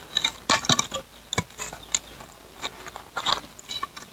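Sparse, faint wooden knocks and cracks from split firewood being handled and levered, with one sharper knock just under a second in.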